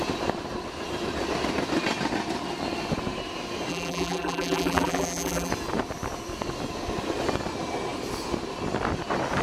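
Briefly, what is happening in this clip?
Freight cars of a passing train rolling by close at speed: a steady rumble and rattle of wheels on rail with repeated clicks.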